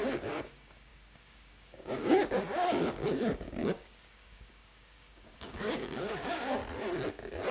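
Metal zipper on a hard-shell fibre microphone case pulled along in long strokes: a short pull at the start, then two long pulls of about two seconds each.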